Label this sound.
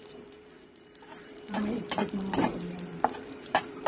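frying food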